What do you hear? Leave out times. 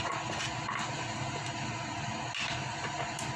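A utensil scraping and tapping against a mixing bowl in bursts of quick clicks as thick marshmallow-fluff filling is scraped out into a pie crust, over a steady hum.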